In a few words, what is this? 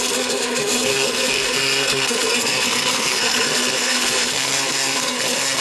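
plastic cutter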